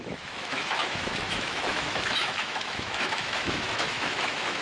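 Hailstorm: a steady hiss of heavy rain and hail with many sharp clicks of hailstones striking hard surfaces. It comes up quickly at the start.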